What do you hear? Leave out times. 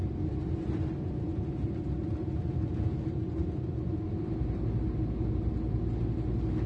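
Scania N230UD OmniCity bus heard from inside the saloon while driving.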